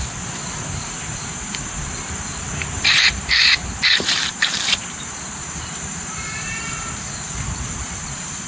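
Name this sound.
aerosol spray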